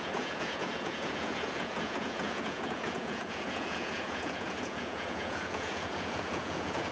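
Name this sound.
diesel locomotive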